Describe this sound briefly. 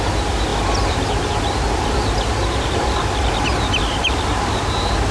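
Common redshank calling.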